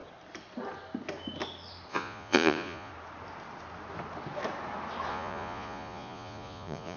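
Plastic air-intake duct and air filter housing being worked loose by gloved hands: a series of sharp plastic clicks and knocks, the loudest about two and a half seconds in, followed by a longer rubbing, scraping noise.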